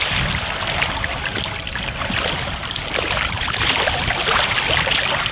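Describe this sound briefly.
Wind rumbling on the microphone over small waves lapping at a reservoir's stony shore, with scattered small splashes and ticks.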